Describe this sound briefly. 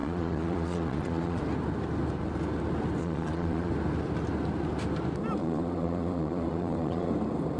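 Steady cabin noise of an Airbus A320 in cruise: a constant rush of airflow and engine sound heard from inside the passenger cabin, with a few faint clicks.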